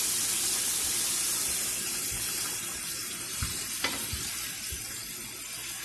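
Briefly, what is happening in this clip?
Chicken pieces deep-frying in hot oil in a kadhai.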